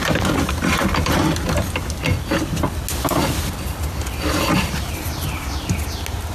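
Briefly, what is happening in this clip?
Hands handling and fitting wires at a solar charge controller: faint rustling and small scattered clicks.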